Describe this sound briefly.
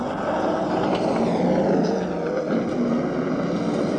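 Motor vehicles speeding past in a continuous roar, their engine tones sliding in pitch as they go by, in a film soundtrack.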